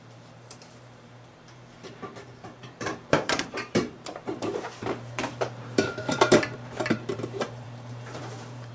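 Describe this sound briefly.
Stainless-steel mixing bowls and utensils clinking and clattering as bagel-dough ingredients are weighed and poured in.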